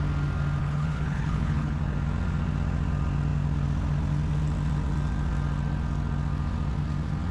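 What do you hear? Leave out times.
Dixon zero-turn riding mower's engine running steadily at mowing speed as it cuts tall grass, a constant drone with a faint higher whine above it.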